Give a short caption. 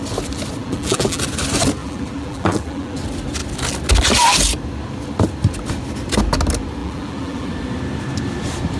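Handling noises as a new furnace blower motor is unpacked: cardboard box rustling and tearing, with scrapes and scattered knocks of the metal motor and tools on a plywood floor.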